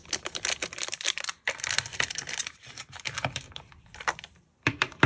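Small plastic packaging handled while charms are unpacked: a rapid run of crinkles and small clicks of plastic bag and clear plastic box, with a few sharper clicks near the end.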